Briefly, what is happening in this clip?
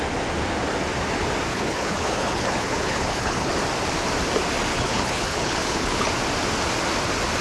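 Steady rush of flowing stream water.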